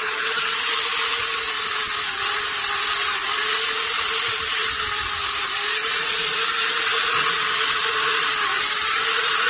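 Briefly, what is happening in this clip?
Electric angle grinder with an abrasive stripping wheel, running steadily with a high whine as it strips rust from a chrome moped luggage rack.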